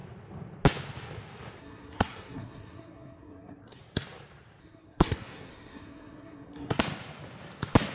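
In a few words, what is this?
fireworks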